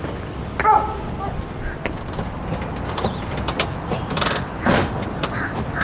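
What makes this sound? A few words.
bird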